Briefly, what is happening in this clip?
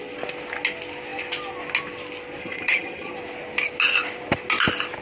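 Steel spoon stirring a crumbly paneer and onion filling in a stainless steel bowl, scraping and clinking against the metal at an irregular pace.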